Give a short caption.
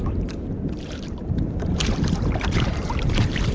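Wind buffeting the action camera's microphone over water slapping against a sit-on-top kayak's hull, with scattered short knocks and splashes.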